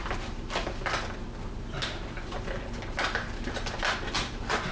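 Scattered light clicks and rustles of a toy blaster's cardboard box and plastic packaging being handled as foam darts are worked free, with the sharpest click about four seconds in.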